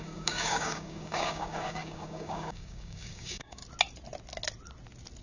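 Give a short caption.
A spatula stirring and scraping through a sizzling tomato gravy in a frying pan.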